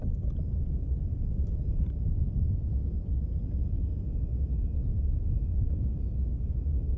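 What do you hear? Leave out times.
Steady low rumble on the deck of a bass boat.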